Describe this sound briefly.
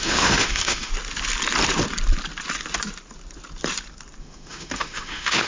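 Dry firewood sticks rustling, clicking and crackling as a strapped bundle of firewood is shifted and hoisted onto a person's back, with scattered crunches of stony ground.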